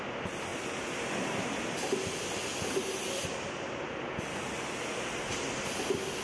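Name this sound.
foil transfer machine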